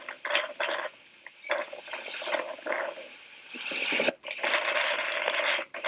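Kīlauea's Halemaʻumaʻu lava lake with its surface churning, an irregular run of splashing, crackling noise, heard played back through computer speakers.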